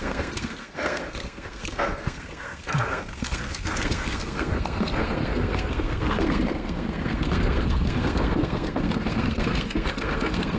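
Specialized Kenevo electric mountain bike riding down a dirt forest singletrack: tyres rolling over dirt and roots with a steady low rumble, and frequent knocks and rattles from the bike over the bumps.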